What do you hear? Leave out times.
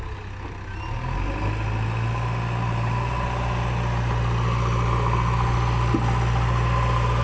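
Diesel engines of JCB 3DX backhoe loaders running.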